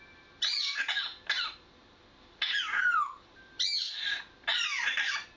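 African grey parrot calling in four short, high-pitched bursts of squawks and chatter, one of them sliding down in pitch.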